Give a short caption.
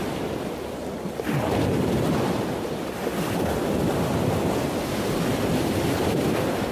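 Sea surf.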